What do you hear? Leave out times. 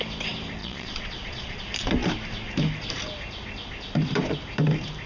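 A plastic jug knocking against boards on a scrap wood pile.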